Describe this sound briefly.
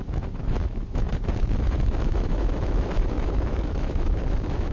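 Jetboat under way at speed: a loud, steady rush of wind buffeting the microphone over the boat's engine.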